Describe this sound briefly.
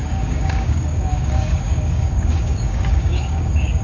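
A steady low rumble throughout, with a thin steady high whine over it. A few short snaps and rustles come as leafy stems are picked by hand and pushed into a plastic bag.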